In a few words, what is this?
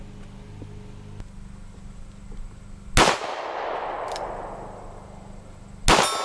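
revolver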